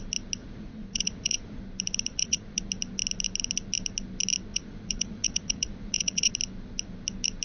Geiger Tick Low
A Geiger counter ticks at low level radiation.
Radiation Detector: Mazur Instruments PRM-9000 (analogue ticking)
Beep, Geiger, Geiger-Counter, Radiation, Radioactive, Tick